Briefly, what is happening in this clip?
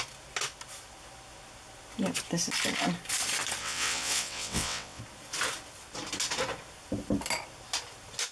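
Sheets of paper and vellum being handled and leafed through on a cutting mat: crisp rustles, flaps and light taps coming in irregular bursts.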